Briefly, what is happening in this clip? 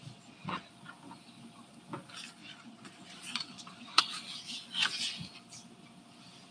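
Handling noise at a meeting table: scattered small clicks and light knocks.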